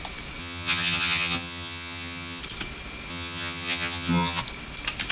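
Typing on a computer keyboard: a quick run of about seven keystrokes around a second in, then scattered single key clicks, over a faint steady high-pitched tone. A brief low sound comes about four seconds in.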